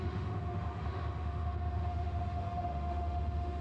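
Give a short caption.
Union Pacific freight train led by GE ES44AC diesel locomotives rolling past: a deep engine and rail rumble that grows louder as the locomotives draw near, with a steady tone held throughout.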